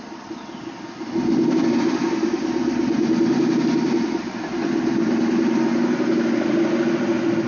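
2012 Ford Mustang GT's 5.0-litre V8 through Ford Racing GT500 mufflers: a low rumble, then the engine is given throttle about a second in and runs loud as the car pulls away, with a brief dip halfway. The sound cuts off suddenly near the end.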